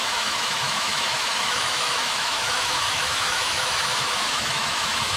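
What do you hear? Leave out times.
Electric drill running at a steady speed, spinning a wire wheel that a small metal plate is held against to wire-brush it clean.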